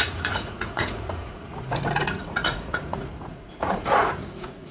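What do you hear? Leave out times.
Hard plastic parts of a turtle basking pier clacking and knocking together as the pylons and extensions are handled and fitted into the platform: a string of separate sharp clicks with some rubbing between them.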